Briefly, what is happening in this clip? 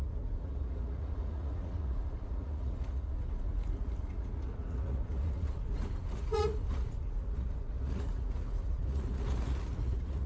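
Steady low drone of a Scania K410 double-decker bus cruising on the road, engine and road noise as heard inside the upper-deck cabin.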